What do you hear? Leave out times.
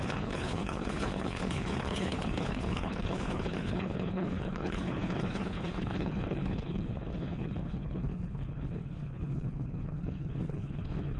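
Ariane 5 rocket climbing just after liftoff, its Vulcain main engine and two solid rocket boosters giving a steady, loud low rumble.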